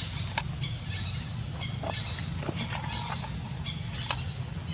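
Outdoor ambience: faint high chirping over a steady low hum, with two sharp clicks, about half a second in and again past the middle.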